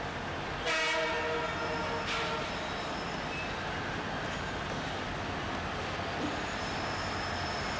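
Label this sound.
diesel locomotive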